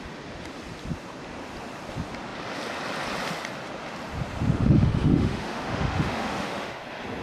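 Small surf washing onto a sandy beach, with wind buffeting the microphone. About four and a half seconds in, a brief low sound rises above the steady wash.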